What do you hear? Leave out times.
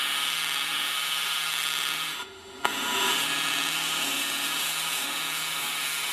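TIG welding arc buzzing steadily as it fuses the seams of an aluminium oil pan.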